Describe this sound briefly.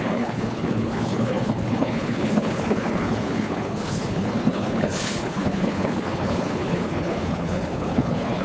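Intercity 125 (HST) running past.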